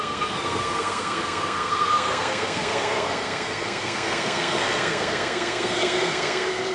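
Electric multiple unit (a MittelrheinBahn Siemens Desiro ML, class 460) passing close by at speed: a loud, steady rush of wheels on rail and air that swells about a third of half a second in as the train reaches the crossing.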